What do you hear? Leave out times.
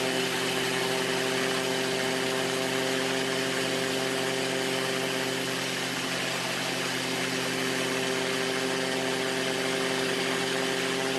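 Quicksilver ultralight's engine and propeller running steadily at cruise power in flight, heard from the open cockpit as a constant, even drone.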